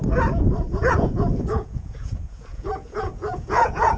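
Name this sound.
dog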